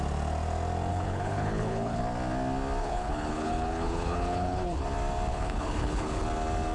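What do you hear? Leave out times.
Yamaha R15 V4's 155 cc single-cylinder engine accelerating hard.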